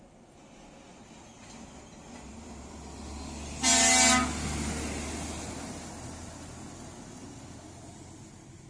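Pertamina fuel tanker truck passing close, its diesel engine drone growing louder as it approaches. Near the middle comes one short, loud, steady horn blast, then the engine sound fades as the truck moves away.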